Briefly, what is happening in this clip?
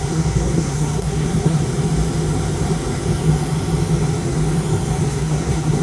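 Hot air rework station blowing steadily beneath a circuit board: a constant low fan hum with an even airy hiss, heating the solder to reflow a connector into place.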